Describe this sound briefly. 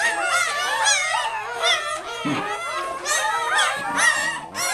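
A litter of newborn Scottish Deerhound puppies squeaking and squealing, many short high cries rising and falling and overlapping without a break.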